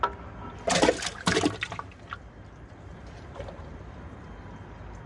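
A water balloon dropped into the water of a toilet bowl: two loud splashes, about a second in and again half a second later, then only a low steady background.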